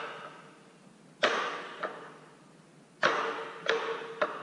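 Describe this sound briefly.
Three wooden cigar boxes being juggled, knocking against each other in sharp clacks that ring briefly.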